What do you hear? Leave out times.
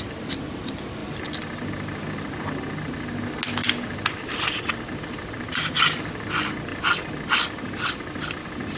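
Light metallic clicks and clinks as the plug, shim and body of an EXAIR Super Air Amplifier are handled and the plug is screwed back into the body by hand.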